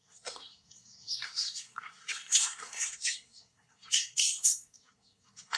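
Water splashing in a plastic basin as a baby monkey is dipped and rinsed by hand, in a string of irregular splashes with short quiet gaps between.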